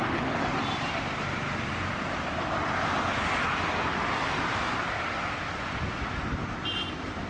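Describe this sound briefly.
ALCo-design WDM-class diesel locomotive working hard under load as it hauls a passenger train, its engine throbbing over the rumble of wheels on the rails. The sound swells louder as the train approaches.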